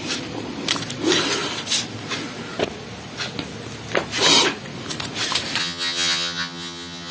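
Sheets of paper being handled and shifted over one another: soft rustles and light taps, the loudest a short rustle about four seconds in.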